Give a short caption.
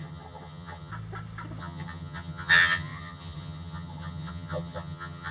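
Bantam chickens clucking.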